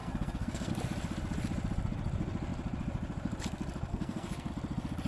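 Small engine of an outrigger fishing boat running at a steady, rapid putter, with a few brief hisses over it.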